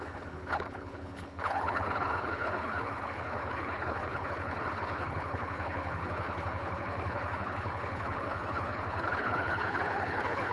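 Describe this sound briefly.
Radio-controlled monster truck driving over dirt and gravel, picked up by its onboard camera.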